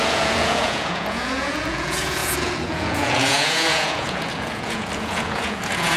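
Car engine running with its pitch rising and falling a few times, as when it is revved or pulls away.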